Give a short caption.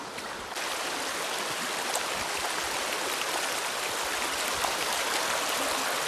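Shallow, fast stream running over a rocky riffle.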